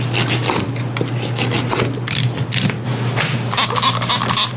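Oil bubbling in a deep fryer for a moment, then a run of short scraping and scratching sounds from food prep on a cutting board, over a steady low hum.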